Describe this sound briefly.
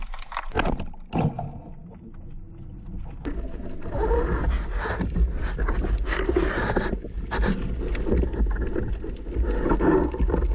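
Underwater noise as picked up by a camera in its waterproof housing: a steady low rumble of water moving over the housing with rustling and scattered clicks, and a few sharp knocks of gear against the housing.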